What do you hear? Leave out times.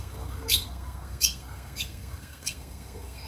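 A dove cooing.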